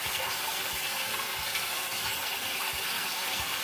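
Bathtub tap running steadily, the water splashing as hair is wetted and washed under it.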